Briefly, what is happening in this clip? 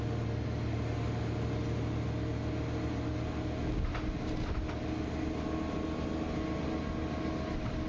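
Interior ride noise of a NovaBus LFX city bus under way: its Cummins ISL9 diesel and drivetrain give a steady drone with an even hum of tones, over road noise. A few short clunks and rattles from the body.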